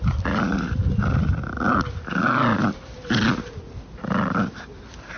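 A puppy growling in short, repeated bursts while tugging on a clump of grass held in a person's hand: playful tug-of-war growls. The growls fade out about four and a half seconds in.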